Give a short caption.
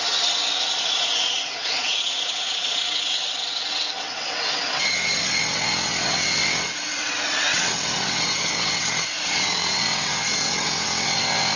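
Concrete being cut by power tools with dust-extraction shrouds on a vacuum line.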